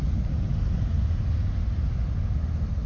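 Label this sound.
vehicle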